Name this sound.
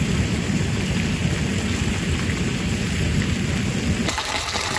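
frying pan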